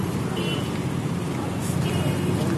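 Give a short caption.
Busy roadside traffic sound with engines running, voices in the background and vehicle horns honking.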